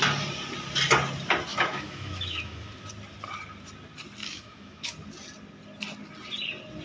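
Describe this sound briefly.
Outdoor yard ambience with a low hum.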